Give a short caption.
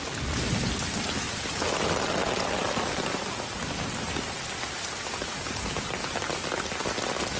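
Heavy rain pouring steadily.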